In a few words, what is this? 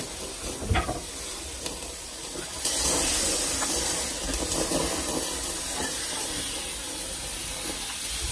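grill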